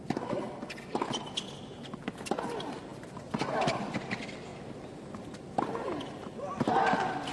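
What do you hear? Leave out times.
Tennis rally on a hard court.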